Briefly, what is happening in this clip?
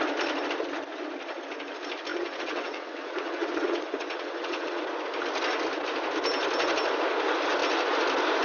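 Narrow-gauge diesel locomotive hauling a train of sugar-cane wagons, growing louder as it approaches, with the wagons rattling and clanking on the track.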